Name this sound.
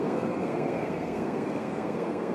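subway train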